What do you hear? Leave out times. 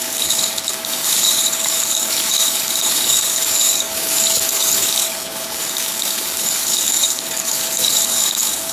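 Vacuum cleaner running through a hose wand and crevice tool, its motor a steady whine, played at double speed.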